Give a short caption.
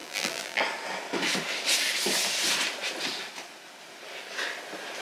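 Books being moved about and pushed into place on a crowded bookshelf: a string of scrapes, rustles and knocks of books against each other and the shelf.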